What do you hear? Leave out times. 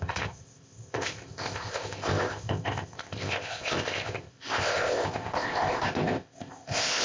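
Small hard plastic toy pieces being handled, clicking and tapping against each other and against a hard plastic carrying case, in quick irregular knocks.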